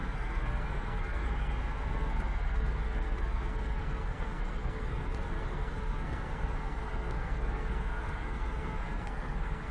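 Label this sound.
diesel locomotive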